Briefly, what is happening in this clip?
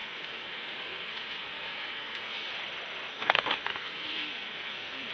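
Chilli plants rustling as red chillies are picked off by hand, over a steady hiss.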